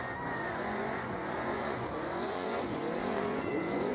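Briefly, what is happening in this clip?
Car engine held at high revs during a burnout, its pitch swinging up and down over and over as the driven tires spin and squeal on pavement.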